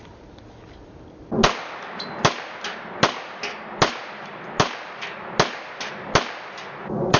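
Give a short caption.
Trailblazer Pivot semi-automatic 9mm carbine firing.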